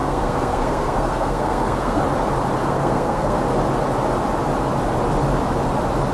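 Steady drone of a car on the move: road and engine noise, low and muffled, with no change in level.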